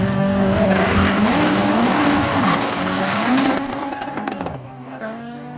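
Two drag-racing cars launching from the start line: engines revving hard and climbing and falling in pitch through the launch and gear changes. About three and a half to four and a half seconds in, the sound drops off to a thinner engine note that rises steadily as the cars pull away down the strip.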